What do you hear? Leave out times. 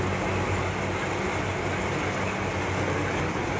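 Rice combine harvester running steadily as it cuts standing ripe rice: a continuous engine hum under an even mechanical noise from the machine, with no change in pace.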